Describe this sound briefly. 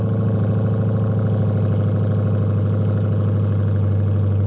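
2008 Ford Mustang GT's 4.6-litre V8 cold-starting through a Pypes Pype Bomb cat-back exhaust: it catches at once and settles into a loud, steady fast idle.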